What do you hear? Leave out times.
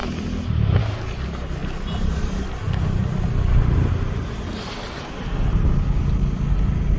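Car driving along a road, heard from inside the cabin: a steady low road and engine rumble.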